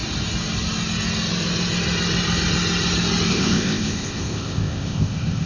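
Ford 6.7L Power Stroke V8 turbodiesel idling steadily, heard at its twin exhaust tips, with a breathy hiss that swells a little around the middle.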